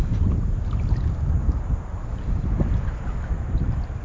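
Wind buffeting the microphone: a steady, uneven low rumble.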